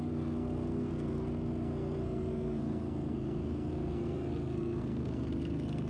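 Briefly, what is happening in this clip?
Can-Am Renegade XMR 1000R's V-twin engine running steadily and loud, close to the microphone.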